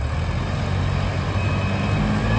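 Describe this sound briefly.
A 3.5 cubic-metre self-loading concrete mixer's diesel engine running steadily as the machine is driven and manoeuvred.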